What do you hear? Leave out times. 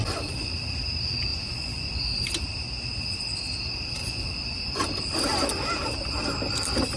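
Night insects trilling steadily at two high pitches.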